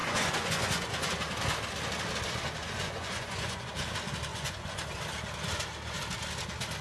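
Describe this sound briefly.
Mahindra 295 DI Turbo tractor's diesel engine working under load as it pulls a Maschio rotavator churning dry soil. Loud up close.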